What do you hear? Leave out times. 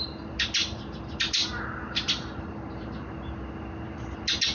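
Eurasian tree sparrows chirping.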